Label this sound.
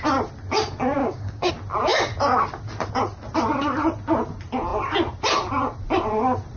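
pet animal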